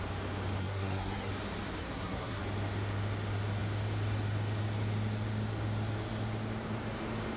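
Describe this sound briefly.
Jet airliner engine noise at an airport, a steady rushing sound.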